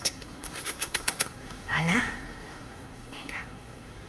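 A quick run of light, sharp clicks from a young puppy's claws and paws on a hard terrazzo floor, followed about two seconds in by a short, soft rising murmur from the woman and a few fainter clicks near the end.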